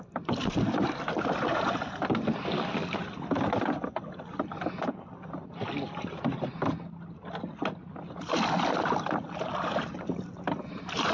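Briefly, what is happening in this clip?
Bamboo oar rowing a small wooden boat.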